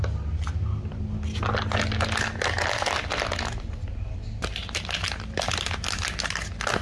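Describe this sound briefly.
Foil food pouches crinkling and crackling as they are handled, torn open and shaken out.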